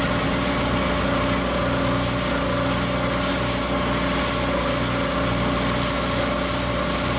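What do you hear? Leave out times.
Hydroseeder's engine running steadily as it drives the slurry pump.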